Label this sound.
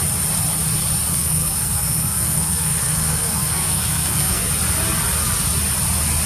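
engine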